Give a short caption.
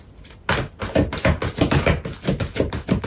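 Tarot cards being shuffled by hand.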